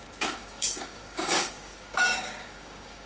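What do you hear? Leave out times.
A carrion crow's beak pecking and tapping at plastic cups, a steel bowl and a metal-topped table: irregular sharp clicks and knocks, some in quick runs.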